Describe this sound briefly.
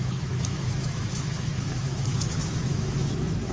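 Steady low rumble under an even hiss, with a few faint high ticks.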